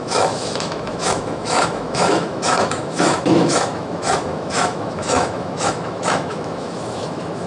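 Dressmaking scissors snipping through folded printed fabric, trimming out a marked pattern piece, about two cuts a second, stopping near the end.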